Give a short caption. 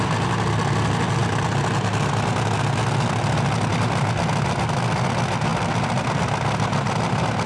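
Supercharged nitro engine of a front-engine nostalgia Top Fuel dragster running at idle.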